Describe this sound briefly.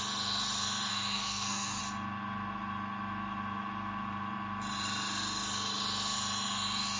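Small bench grinder running steadily while a Benchmade Hunt Crooked River knife blade is pressed to its wheel.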